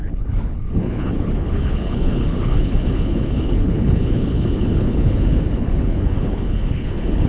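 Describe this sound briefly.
Wind rushing over an action camera's microphone on a paraglider in flight: a steady, low, dense rush of air noise.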